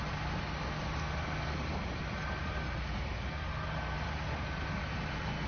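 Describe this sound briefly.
John Deere 8430 tractor's six-cylinder turbodiesel engine running steadily as the tractor drives along a dirt track.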